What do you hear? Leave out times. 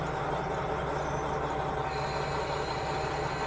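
A JR Hokkaido KiHa 40 diesel railcar creeps in alongside the platform and stands with its diesel engine idling, a steady rumble with a held tone.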